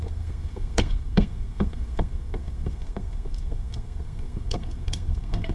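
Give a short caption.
Irregular light clicks and taps of small metal lighter parts as the Evans Spitfire actuating mechanism is handled and a fulcrum rivet is pressed into place by hand.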